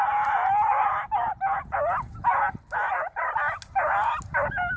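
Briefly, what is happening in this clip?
Several hounds baying together without pause, their voices overlapping in a steady chorus of howling cries.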